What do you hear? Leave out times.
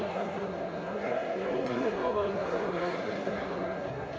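Badminton rackets hitting a shuttlecock: several sharp cracks spaced irregularly through a rally, each echoing in the hall, with players' voices between them.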